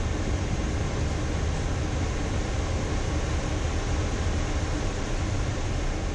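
Steady cockpit noise of a Boeing 737-800 with its CFM56 engines running: an even low rumble under a broad airflow hiss, holding level throughout.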